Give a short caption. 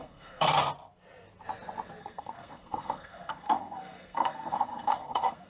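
Hands taking apart a chrome kitchen tap: a run of short metallic clicks, knocks and scrapes.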